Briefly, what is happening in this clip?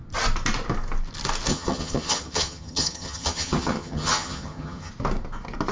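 A sealed Upper Deck Series One hockey card tin being opened and handled.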